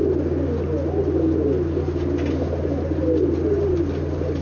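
A loft full of Andhra pigeons cooing, with many low coos overlapping at once, over a steady low hum.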